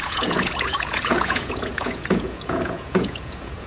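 Water splashing and trickling in a plastic children's water play table, with irregular small splashes throughout.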